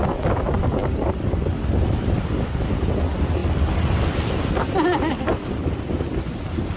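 Wind buffeting the microphone over ocean surf breaking on the shore, a steady loud rush. A short pitched sound cuts through about four and a half seconds in.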